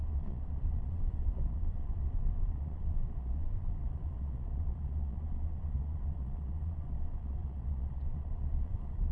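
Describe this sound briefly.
Car driving along with a steady low road and tyre rumble.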